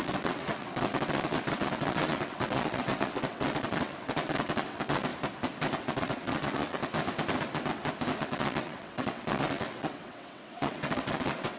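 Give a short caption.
Loud, dense barrage of fireworks: rapid, overlapping bangs and crackling from aerial shells and rockets.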